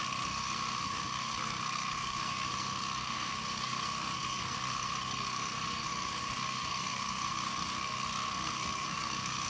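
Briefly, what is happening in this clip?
Portable generator's air-cooled engine running at a steady speed, with a steady high whine over the engine note.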